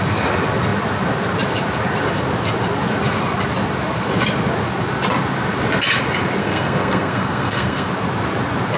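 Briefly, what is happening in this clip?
Playing cards being handled and set onto a house of cards: scattered light clicks and taps.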